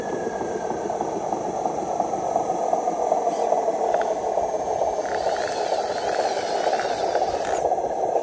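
Radio-controlled model truck's motor and gear drive running steadily as it crawls loaded over rough ground, with a rustling scrape from about five and a half to seven and a half seconds in.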